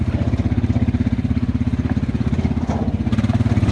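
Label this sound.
ATV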